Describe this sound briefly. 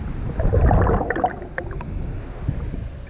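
Water and a swimmer's movement heard underwater through a GoPro's waterproof housing: a steady muffled low rumble.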